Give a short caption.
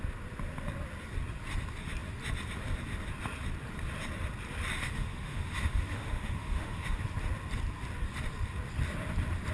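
Wind buffeting the microphone of a chest-mounted GoPro on a bicycle ridden fast: a steady rush with a heavy, fluttering low rumble.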